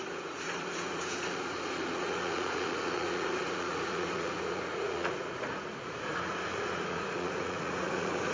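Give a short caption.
Hydraulic excavator's diesel engine running steadily as it demolishes a building.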